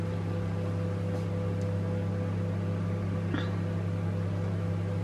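Steady low electrical hum, with one brief faint rising sound about three and a half seconds in.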